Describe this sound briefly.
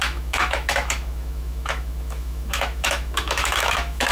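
Typing on a computer keyboard.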